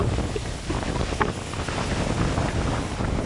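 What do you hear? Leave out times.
Strong wind buffeting the phone's microphone over rough surf churning and breaking around the wooden pier's pilings.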